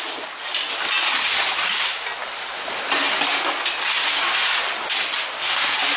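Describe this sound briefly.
Steel shovels digging into a pile of coarse gravel and tipping it into a steel bucket: an irregular run of crunching scrapes and stones clattering on metal.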